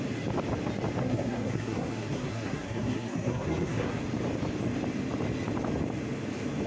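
A passenger train carriage running along the track, heard from on board: a steady rumble of wheels on the rails with a few faint clicks.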